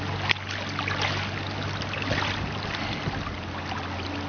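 Small waves washing and lapping against a rocky shoreline, over a steady low hum, with one sharp click about half a second in.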